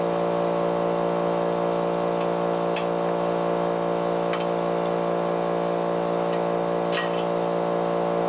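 A steady machine drone at one unchanging pitch, with a few sharp metallic clicks about two and a half, four and a half and seven seconds in as a bolt is worked loose by hand.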